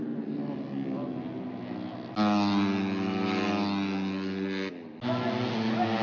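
A vehicle engine running loudly at the race circuit, its note a steady stack of tones. It jumps suddenly louder about two seconds in, sags slightly in pitch, cuts out briefly about four and a half seconds in, then comes back loud.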